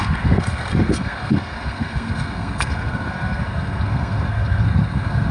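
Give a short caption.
A pickup truck's front door being unlatched and swung open.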